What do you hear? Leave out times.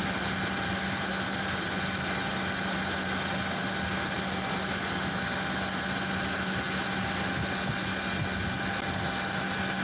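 Flatbed tow truck engine idling steadily, with a steady whine over a low hum.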